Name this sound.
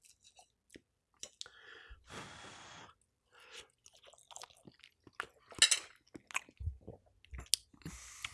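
chewing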